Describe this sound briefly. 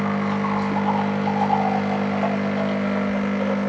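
A Nescafé Dolce Gusto Genio S pod machine's pump runs with a steady hum as it forces hot water through a milk capsule, and milk streams into a glass mug.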